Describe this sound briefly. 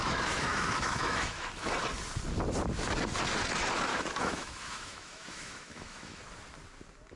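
Wind noise buffeting the microphone.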